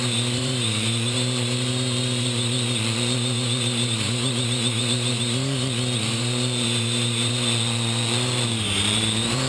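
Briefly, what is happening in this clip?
Parrot AR.Drone quadcopter's motors and propellers running right beside the camera: a loud, steady buzzing drone whose pitch dips and climbs back several times as the drone manoeuvres.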